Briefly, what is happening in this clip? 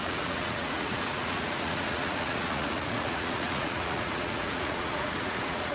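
Muddy floodwater of a river risen after a landslip rushing and churning across a road and around railing posts: a steady, unbroken rush of water.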